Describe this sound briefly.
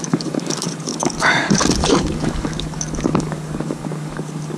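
Close handling noise as forceps work a hook out of a pike's mouth: scattered small metal clicks, scrapes and rustling.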